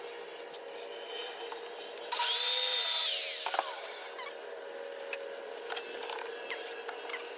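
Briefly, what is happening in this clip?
A power saw cutting MDF sheet in four runs.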